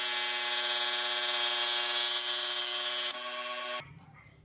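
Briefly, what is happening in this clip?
Electric scroll saw running steadily with a constant motor hum while its blade cuts a curve in a piece of hardwood.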